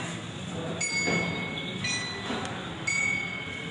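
Metal temple bell struck three times, about once a second, each strike ringing on in several clear tones.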